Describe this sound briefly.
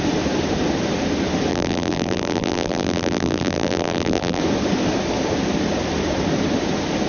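Small forest stream pouring over rocks in a short cascade into a pool: a steady, unbroken rush of water, fullest in the low-middle range.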